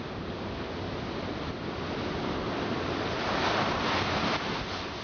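Storm wind buffeting the microphone over heavy breaking seas: a steady rushing noise that swells louder about three and a half seconds in.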